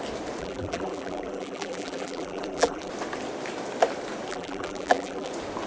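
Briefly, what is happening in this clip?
Combination lever of a STIHL chainsaw clicking as a gloved hand moves it between its positions.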